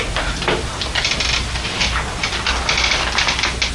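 Chalk on a chalkboard: sharp taps and bursts of fast clicking chatter as it is written with, twice in dense runs.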